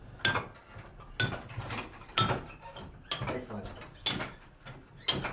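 Chime tower bells played from the lever console one note at a time, about one stroke a second, each note at a different pitch. Every stroke starts with a sharp clunk of the playing lever and wire mechanism, then the bell rings on.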